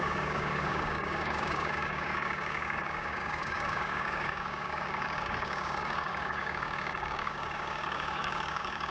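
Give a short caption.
A vehicle engine running steadily with an even drone.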